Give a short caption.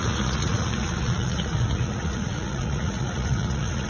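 A maida luchi (puri) deep-frying in hot oil: a steady sizzle and bubbling of the oil around the dough.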